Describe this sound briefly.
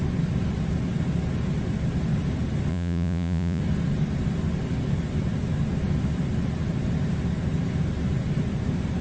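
Air conditioning running with a steady, unchanging low rumble.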